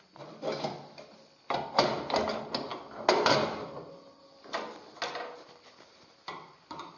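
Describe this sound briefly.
Steel permanent-mold halves and freshly cast zinc parts clanking and knocking as the mold is opened and the castings are taken out. The sharp knocks come in irregular clusters.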